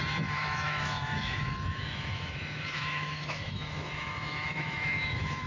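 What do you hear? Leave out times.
A steady hum of several held pitches from a distant engine or motor, over a low wind rumble on the microphone.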